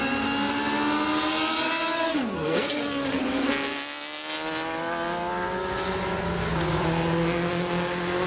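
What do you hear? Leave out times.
Formula 1 racing engines, among them the 1991 Osella FondMetal's Ford Cosworth V8, revving hard up through the gears and dropping back as the cars lift off for corners.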